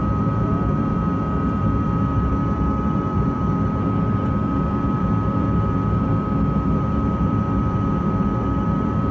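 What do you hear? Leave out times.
Cabin noise of a Bombardier CRJ200 during the climb after takeoff: its rear-mounted General Electric CF34 turbofans give a steady rumble with a constant whine.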